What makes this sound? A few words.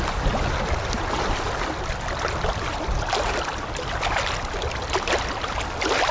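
water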